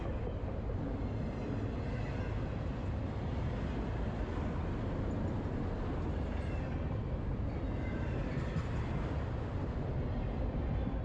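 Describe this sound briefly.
Freight train's autorack cars rolling past close by at speed: a loud, steady rumble of steel wheels on the rails.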